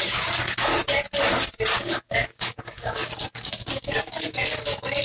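A soda can being handled and shaken by hand: an irregular run of rustles and soft knocks.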